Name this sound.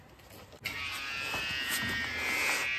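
hydraulic pump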